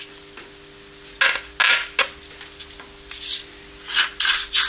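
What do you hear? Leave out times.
Handling clicks and knocks from a Metabo WEV 15-150 Quick angle grinder being turned over in the hands.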